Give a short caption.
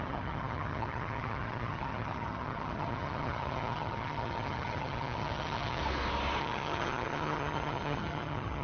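Road traffic passing through a city intersection: car and pickup truck engines and tyre noise.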